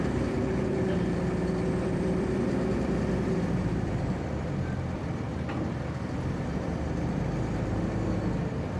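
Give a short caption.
Cummins ISC inline-six diesel of a 1999 Nova Bus RTS transit bus, heard from inside the cabin as the bus drives.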